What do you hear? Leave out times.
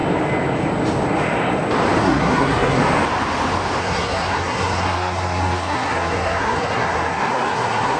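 Jet airliners passing overhead: steady jet engine noise with a low rumble, first from a four-engined Boeing 747.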